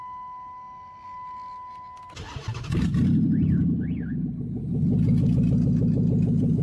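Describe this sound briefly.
A steady high beep with a few faint clicks.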